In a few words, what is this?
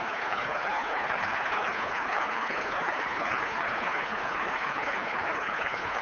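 audience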